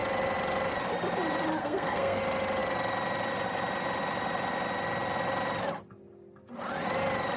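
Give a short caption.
Electric sewing machine running steadily, stitching coiled cotton clothesline rope.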